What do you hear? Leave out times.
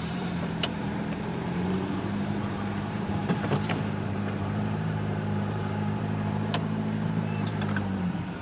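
Car engine running steadily while driving, heard from inside the cabin.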